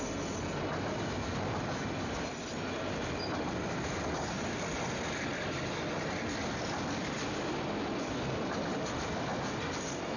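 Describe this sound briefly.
Loaded autorack freight cars rolling past at close range: a loud, steady rumble of steel wheels on rail, broken by scattered sharp clicks and rattles.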